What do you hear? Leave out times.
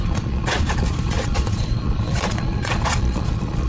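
A deck of tarot cards being shuffled and handled: soft, irregular clicks and taps of cards against one another over a faint low room hum.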